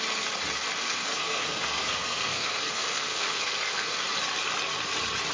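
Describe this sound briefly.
Bathtub faucet running, water pouring steadily into the tub. It starts abruptly at the outset and holds at a constant level.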